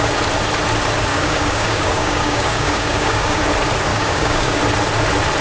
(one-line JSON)
{"title": "Deguliai, Lithuania, in broken pipe", "date": "2022-07-02 18:45:00", "description": "Some broken pipe under the road. small mics inside.", "latitude": "55.44", "longitude": "25.53", "altitude": "138", "timezone": "Europe/Vilnius"}